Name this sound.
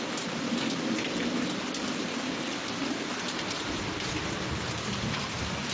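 thunderstorm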